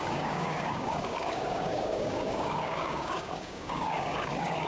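Rough, drawn-out animal calls in three stretches of a second or two each.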